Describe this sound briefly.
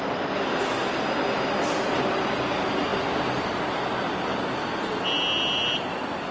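Steady rumble and hiss of an elevated subway line and the city around it.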